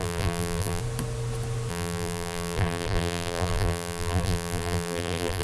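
Scattered small, sharp clicks and ticks, about eight of them, of a small screwdriver working at a corner screw in an iPhone 4S's bare metal frame, over a steady low electrical hum.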